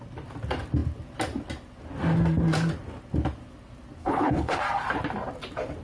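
Scattered light clicks and taps, with a rustle about four and a half seconds in, as a laptop's replacement LCD panel is handled against its plastic display lid.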